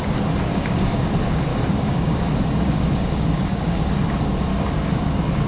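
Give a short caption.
Steady low rumble of road and engine noise inside a moving pickup truck's cab.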